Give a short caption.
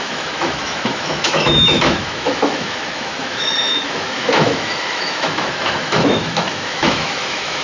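Found-object instruments playing slow, sparse theatre sound.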